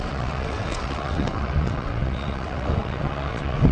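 Outdoor ambience: a steady low rumble with irregular buffeting, like wind on the microphone, and no clear engine note or voices standing out.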